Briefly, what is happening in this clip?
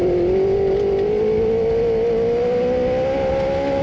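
Cross kart (mini buggy) engine running under throttle.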